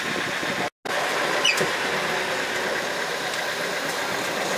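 Engine of a small road-train tractor unit running steadily as it pulls its carriages off, heard from the carriage behind. The sound cuts out for a split second about half a second in.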